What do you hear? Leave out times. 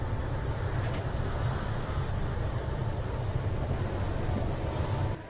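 A CityElefant electric train running, heard from inside the driver's cab.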